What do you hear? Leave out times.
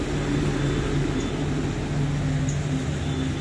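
Steady mechanical hum of a running machine, with a few low pitched tones that waver slightly.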